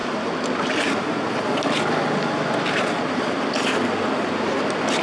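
Steady outdoor background hiss with a scattered handful of short, sharp rustles and clicks, roughly one a second.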